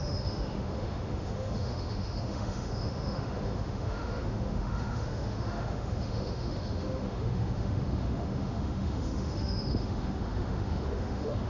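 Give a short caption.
A small songbird singing short high phrases again and again, each a falling whistle that runs into a quick trill, over a steady low background rumble.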